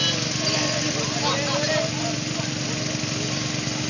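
Heavy artificial rain pouring onto a wet road, an even hiss, over the steady drone of an engine running at constant speed.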